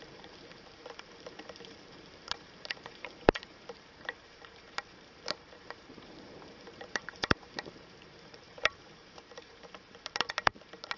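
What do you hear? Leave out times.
Heavy rain: a steady hiss of rainfall with many irregular, sharp taps of drops striking close by.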